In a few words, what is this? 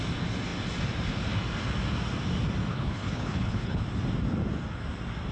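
aircraft engine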